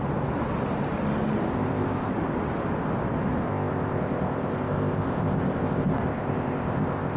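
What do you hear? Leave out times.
Robinson R44 Raven II helicopter running steadily on the ground, its main rotor turning and its six-cylinder Lycoming piston engine running.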